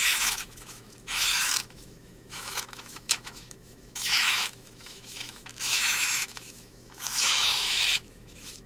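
Lake Champlain Barlow slip-joint pocket knife slicing through magazine paper in a paper-cutting test of its factory edge: six separate slicing strokes, each a short papery rip, about one every second and a half.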